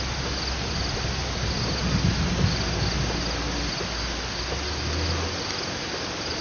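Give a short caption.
Insects chirping in a steady, pulsing high trill, over a low hum and a faint hiss.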